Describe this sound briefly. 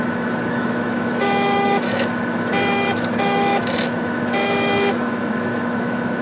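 HP 7673A autosampler tower and tray under test, their stepper motors giving short whines of one steady pitch, about eight in the stretch, some in quick pairs, as the mechanism steps through its moves, over a constant hum from the running instrument.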